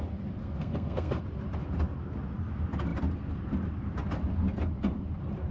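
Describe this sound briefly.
Miniature railway train running along its track: a steady rumble with frequent clicks of the wheels over the rail joints.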